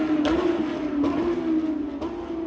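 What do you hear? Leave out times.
Race car engines running at high revs as cars circuit past the corner.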